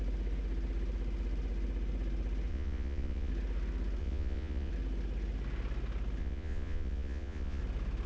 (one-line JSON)
{"title": "berlin: friedelstraße - the city, the country & me: generator", "date": "2014-07-25 01:51:00", "description": "sewer works site, generator, rattling hose clamp\nthe city, the country & me: july 25, 2014", "latitude": "52.49", "longitude": "13.43", "altitude": "46", "timezone": "Europe/Berlin"}